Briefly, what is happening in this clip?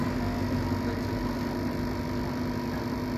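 Hot air rework gun blowing steadily onto the phone board while the power IC's solder is reflowed to seat the chip.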